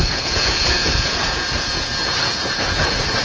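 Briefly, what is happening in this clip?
Flagg Coal 75, a small tank steam locomotive, moving slowly along the track. Uneven low thumps sound over a steady rushing noise, with wheel-on-rail noise.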